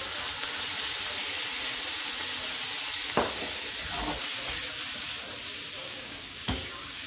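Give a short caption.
Sliced onion, celery and carrots sizzling in a frying pan.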